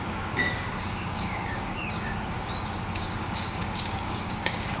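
A wooden spatula stirs macaroni in a stainless steel pot, giving a few sharp knocks and scrapes from about three and a half seconds in. Behind it runs a steady low hum, and small birds chirp briefly in the first half.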